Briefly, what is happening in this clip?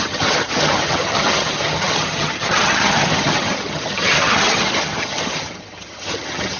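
Protective radiation suit being handled.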